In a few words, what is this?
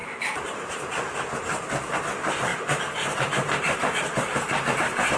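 dog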